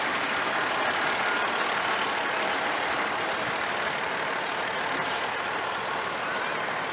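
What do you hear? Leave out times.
Fire engines rolling slowly past, their engines running steadily.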